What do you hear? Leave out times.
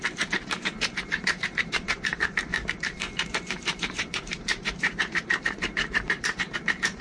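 Hand-twisted pepper mill grinding black peppercorns.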